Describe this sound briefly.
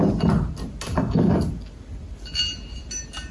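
Rustling handling noises.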